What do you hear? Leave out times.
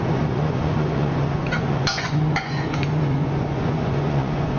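A serving utensil clinks now and then against a metal pan and a clay tagine dish as chicken and vegetables are spooned out.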